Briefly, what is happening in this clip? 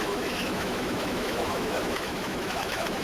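Steady hiss of a recorded emergency phone call line, with faint, indistinct voices murmuring in the background.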